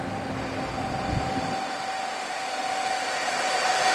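Electric multiple unit pulling into the platform: a steady whine over the rush of the wheels on the rails, getting louder as it comes closer.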